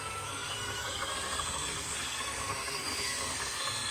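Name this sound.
electric drill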